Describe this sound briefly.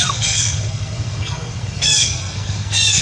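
Newborn kitten mewing.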